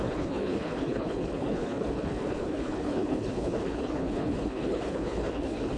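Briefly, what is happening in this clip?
Steady rumble of a moving passenger train's steel wheels on the rails, picked up from the open rear platform of the last car, a 1928 Pullman private car. It keeps an even level throughout, with no horn or braking.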